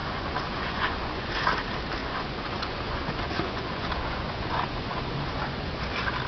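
Kittens suckling at their mother cat: soft, irregular smacking clicks over a steady background hiss.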